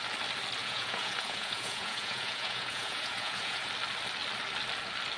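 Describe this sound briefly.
Battered chicken pakoras deep-frying in hot oil in a metal kadai.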